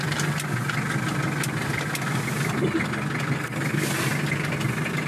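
Pickup truck engine running steadily at low revs, heard from inside the cab, with faint scattered ticks and rattles.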